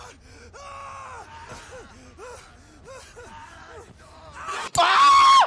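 A person groaning and whimpering in short, repeated cries of pain, then letting out a loud, long scream about four and a half seconds in.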